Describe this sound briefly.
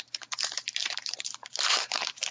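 A 2014 Topps Allen & Ginter baseball card pack being handled and torn open: its crimped paper wrapper crinkles and tears.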